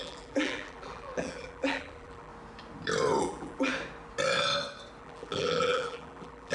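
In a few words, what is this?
burp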